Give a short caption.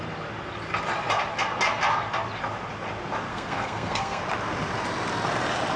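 Hitachi tracked excavator's diesel engine running steadily while its bucket breaks up and drops timber and rubble from a demolished house, giving repeated cracking of wood and clattering crashes.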